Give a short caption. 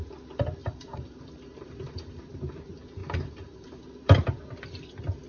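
Boiled dried red chiles lifted with tongs from a glass bowl and dropped into a plastic blender jar.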